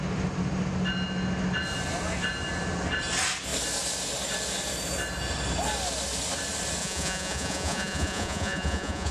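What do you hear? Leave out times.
BNSF diesel freight locomotive rumbling slowly past a station platform.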